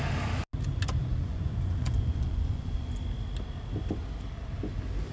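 Car interior road noise while driving: a steady low rumble of engine and tyres on the road, heard from inside the cabin. It is broken by a brief moment of silence under a second in.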